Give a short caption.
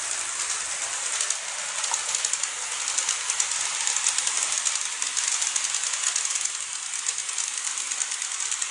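KATO N-scale E531 series model train running on plastic track.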